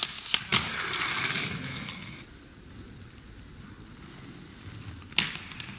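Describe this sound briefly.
Inline skates on a paved plaza: scattered sharp clacks and thuds of wheels and frames hitting the ground.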